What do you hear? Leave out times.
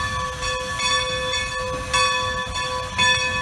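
Steam locomotive bell ringing repeatedly, its steady ringing tones pulsing with each swing, as Great Western Railway No. 90, a 2-10-0 steam locomotive, rolls slowly in, with steam hissing from the engine.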